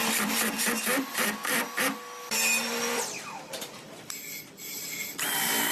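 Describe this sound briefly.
A cordless drill running in short bursts as it drills into pine boards, among sharp knocks and clatter of wooden boards and clamps being handled.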